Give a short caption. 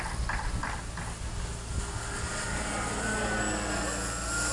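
Radio-controlled Pietenpol model plane flying past.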